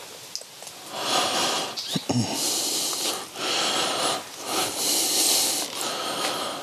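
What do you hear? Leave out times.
A person breathing heavily close to the microphone: about five long, noisy breaths with short gaps, with a faint whistle in some of them.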